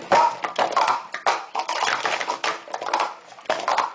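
Hard plastic sport-stacking cups clattering as they are rapidly upstacked and downstacked in a speed-stacking cycle: a dense, fast run of clacks as cups knock against each other and the mat.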